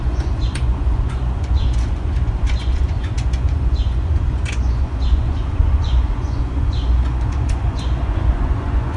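A cat chewing food from a plastic tray, with scattered small clicks, over a low steady outdoor rumble. Short high chirps that fall slightly in pitch repeat about once a second, like a small bird calling.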